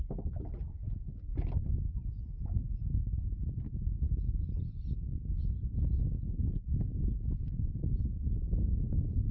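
Knocks and taps of a flathead being handled on a boat's carpeted deck and laid on a measuring mat, over a steady low rumble, with a few faint high chirps near the middle.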